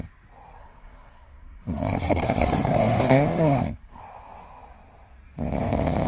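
Loud snoring: long drawn snores about every four seconds, with quieter breaths between. The middle snore ends in a wobbling, pitched note.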